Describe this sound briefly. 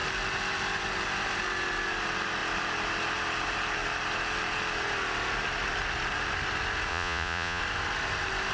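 Crate sprint car's GM 602 crate V8 engine running steadily at an even, moderate pace, with only small rises and falls in pitch.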